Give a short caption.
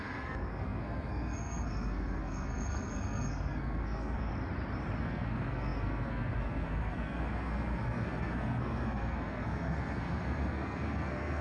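City street traffic: cars driving past on the road.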